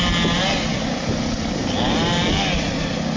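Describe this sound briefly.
Rotary surface cleaner of a high-pressure washer being pushed over a corrugated metal roof: a steady hiss and rush of water jets with a constant motor hum under it.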